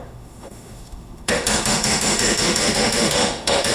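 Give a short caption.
Hammer tapping a brass punch to drift a steel night sight sideways into the dovetail of a pistol slide.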